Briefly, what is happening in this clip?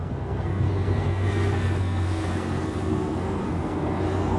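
Steady car engine hum and road noise with a rush of wind, loud throughout.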